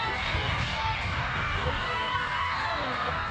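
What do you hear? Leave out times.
Hubbub of many voices in a large echoing sports hall, with scattered knocks of volleyballs being hit and bouncing on the hardwood courts.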